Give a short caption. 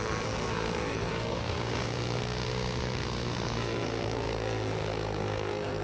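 Go-kart engine running at racing speed, heard from on board the kart.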